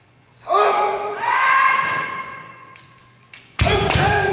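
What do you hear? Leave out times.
Kendo kiai shouts with two strikes: a long held shout.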